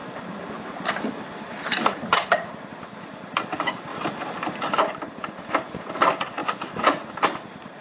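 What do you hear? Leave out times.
Steady background hum broken by irregular sharp clicks and knocks.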